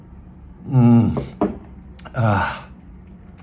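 A man's satisfied, breathy 'aah' after a sip of drink, voiced twice with falling pitch: a long one about half a second in and a shorter one about a second later.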